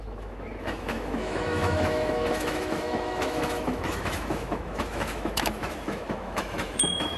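Toy steam locomotive running along its plastic track with a rapid clicking clatter, and a horn-like chord sounding from about two to four and a half seconds in.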